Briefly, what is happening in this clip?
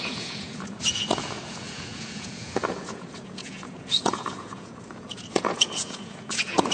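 Tennis rally on a hard court.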